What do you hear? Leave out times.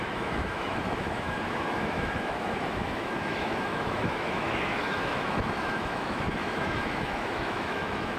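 Jet airliner engines running on the airfield.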